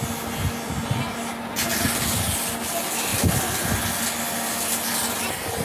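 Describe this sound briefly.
Wood lathe running with a steady hum while a bristle brush rubs finish onto the spinning turned piece.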